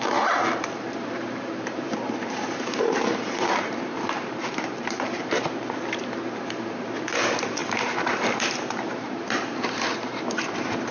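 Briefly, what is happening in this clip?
Cardboard shipping box being handled and opened by hand: irregular scrapes, rubs and taps of cardboard flaps, with several longer scraping or tearing sounds, over a steady faint hum.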